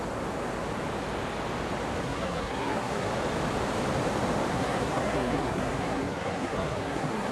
Sound of the waves, In the beach
Zoom H6 MS+ Rode NT4
Yilan County, Taiwan, 26 July, ~15:00